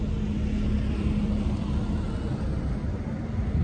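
Road traffic: a motor vehicle running over a low, steady rumble, with an engine hum that holds one pitch for about the first two seconds.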